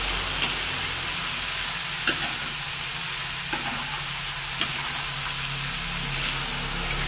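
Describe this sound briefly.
Bitter melon and anchovies sizzling as they are stir-fried in a metal wok.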